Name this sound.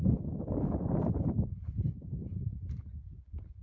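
wind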